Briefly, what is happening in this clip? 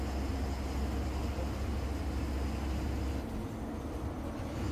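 Engine drone and road noise heard from inside a moving bus, steady and loud.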